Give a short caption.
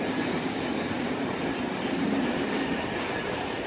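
Wheels of a heritage steam-hauled passenger train rolling on the rails, a steady rumble heard from an open carriage window.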